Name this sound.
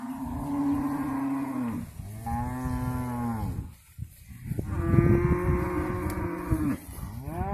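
cow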